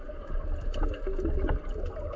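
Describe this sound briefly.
Muffled underwater noise picked up by a speargun-mounted camera.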